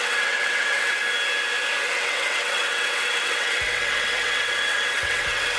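Handheld hair dryer running steadily, a whooshing airflow with a high motor whine, drying freshly sprayed hold spray on a wig's lace at the hairline.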